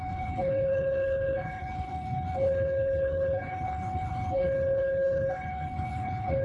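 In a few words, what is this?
level crossing alarm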